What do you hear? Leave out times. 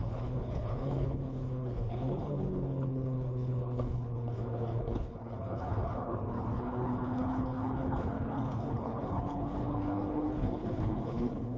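Alfa Romeo 156's Busso V6 engine heard from inside the cabin under hard track driving.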